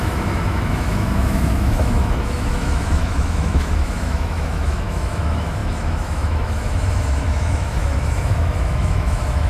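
Strong wind, blowing about 35 to 40 mph, and the boat's engine making a loud, steady rumble aboard a shrimp trawler in rough seas, with wind buffeting the microphone.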